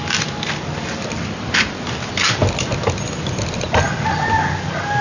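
Scattered light clicks and taps of a metal putty knife working plastic body filler on its plate. From about four seconds in, a drawn-out animal call sounds in the background.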